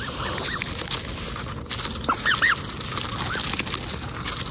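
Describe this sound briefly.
Canada geese calling.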